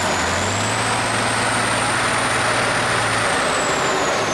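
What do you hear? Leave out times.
Turbo-diesel truck engine working hard, with a high turbo whistle over the engine note.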